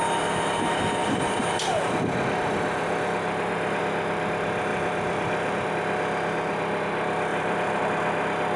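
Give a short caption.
Steady machine hum with several fixed tones throughout.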